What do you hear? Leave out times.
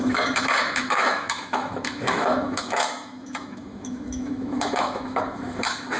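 A dog working a plastic puzzle toy with its nose and paws: irregular clacks and rattles of the plastic parts being pushed and shifted.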